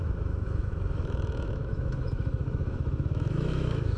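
Small motorcycle engine running while the bike slows down, heard from the rider's seat with road and wind noise.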